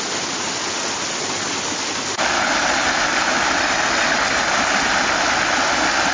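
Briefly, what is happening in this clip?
Jeppe Hein's Water Island fountain: its water jets splashing steadily into the pool.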